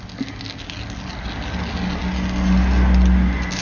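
Low rumble of a road vehicle passing outside the room. It builds from about a second in to a peak around three seconds and then fades.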